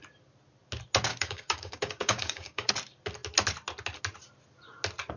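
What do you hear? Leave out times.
Typing on a computer keyboard: two quick runs of keystrokes with a short pause between them.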